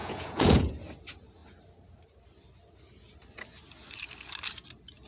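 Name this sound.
door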